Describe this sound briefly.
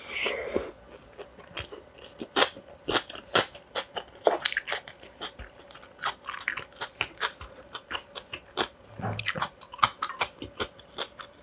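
A person chewing and crunching food in a mukbang, with many rapid crisp crunches throughout.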